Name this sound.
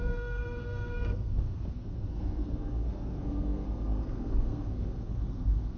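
car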